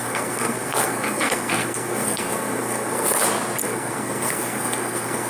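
Paper towel being handled and wiped across the mouth: scattered small rustles and clicks, with one louder rustle about three seconds in, over a steady background hiss.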